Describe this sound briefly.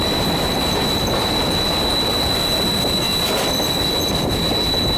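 Steady running noise of a train heard from inside the locomotive cab, an even rumble and rattle with a thin, steady high-pitched whine over it.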